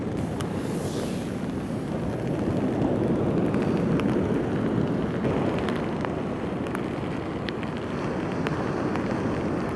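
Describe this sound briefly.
Steady, loud rushing of wind buffeting the microphone, with a few faint ticks scattered through it.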